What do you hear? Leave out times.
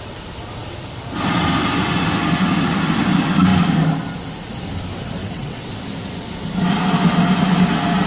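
GWR 5101 Class 2-6-2 tank steam locomotive No. 5199 creeping forward under its own power towards a water column.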